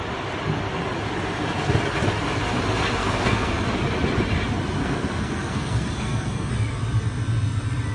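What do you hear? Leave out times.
A Hakodate city streetcar running along wet rails toward the stop and past it. Its wheel and motor noise grows louder as it nears, with brief whines that rise and fall in pitch.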